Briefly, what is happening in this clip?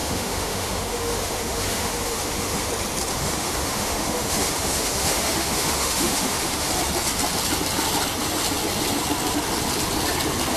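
Steady low rumble of a lifeboat's engine idling while the boat lies moored, mixed with water and wind noise.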